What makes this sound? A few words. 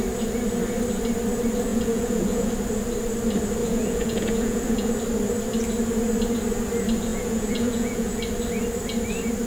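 insects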